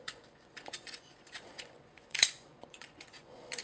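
Irregular clicks and clacks of a Fansproject Columpio transforming robot figure's plastic parts being twisted and snapped into place by hand. One sharp, louder clack comes about two and a half seconds in.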